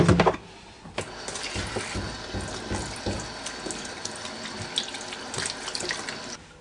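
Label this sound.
water tap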